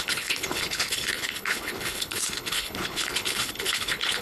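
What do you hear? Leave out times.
Toothbrush bristles scrubbing a wet, hard plastic Dyson V6 filter-unit part in quick, scratchy strokes.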